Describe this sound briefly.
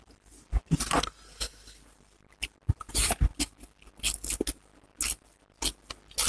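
Close-up eating sounds: a person chewing rice and hilsa fish and mixing rice by hand on a steel plate, heard as many short wet clicks and smacks with gaps between.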